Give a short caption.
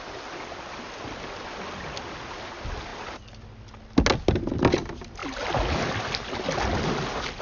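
River water rushing past a kayak in a fast, shallow current, a steady hiss.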